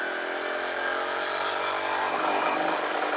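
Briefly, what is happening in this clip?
Chinese-made Honda Monkey replica's small single-cylinder engine running under way.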